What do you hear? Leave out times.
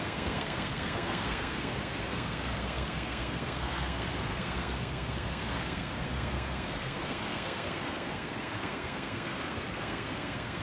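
Steady rushing roar of the Rhine Falls and the turbulent river water around the boat. Wind gusts on the microphone add low rumbles a few times.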